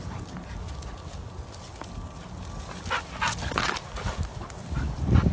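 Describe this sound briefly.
A dog's sounds with paws and footsteps on dry leaves and grass.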